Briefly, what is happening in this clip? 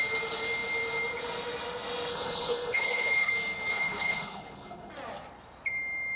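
Battery-electric Genie Z-40/23N boom lift driving. Its drive motor whines, rising in pitch as it gets going, holding steady.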